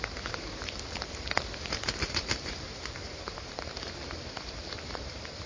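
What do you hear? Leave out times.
Steady rain falling, an even hiss with scattered sharp ticks of drops close by and a few short flurries of rapid ticking.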